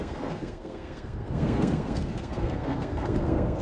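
Wind rumble on the microphone with rolling noise from a mountain bike in motion, growing louder about one and a half seconds in.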